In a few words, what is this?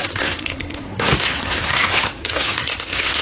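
wrapper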